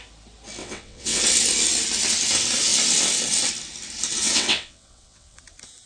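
Homemade battery-and-neodymium-magnet electric train running through a bare copper wire coil: a sharp click as it goes in, then a loud metallic rattling and scraping of the magnets along the coil turns for about three and a half seconds, ending in a few light clicks.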